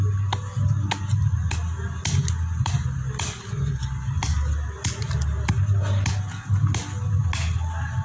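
Cleaver blade chopping repeatedly into the hard-packed earth of a termite mound: sharp strikes about every half second, over a steady low rumble.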